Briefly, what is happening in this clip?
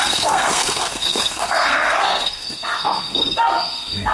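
Crickets chirping in a steady pulsing chorus.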